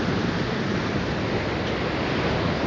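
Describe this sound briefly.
Ocean surf washing in over a rocky shore: a steady, rushing noise that slowly swells.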